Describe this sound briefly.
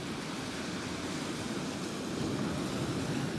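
Steady wash of sea surf, with some wind noise on the microphone.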